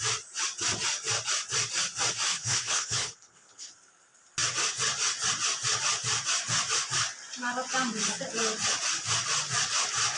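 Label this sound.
coconut grater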